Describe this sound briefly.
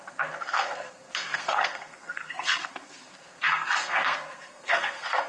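Computer keyboard typing in short bursts of rapid key clicks, about a dozen bursts with brief pauses between them.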